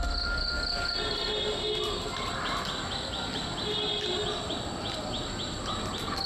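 Rural outdoor ambience: a steady high-pitched insect trill, likely crickets, with birds calling over it. The bird calls include a quick run of short repeated falling notes in the middle.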